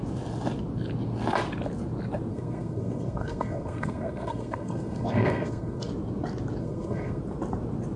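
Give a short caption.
Bernese mountain dog chewing and biting a tennis ball: soft intermittent gnawing clicks, with a few louder sharp bites scattered through.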